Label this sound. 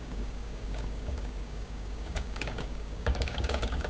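keyboard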